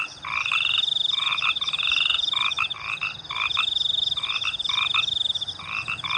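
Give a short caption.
Night ambience of frogs croaking, short calls repeated in quick clusters of two or three, over a steady high-pitched trill.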